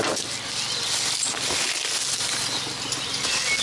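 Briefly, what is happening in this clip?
Farmyard chickens clucking, with many short high chirps of small birds throughout.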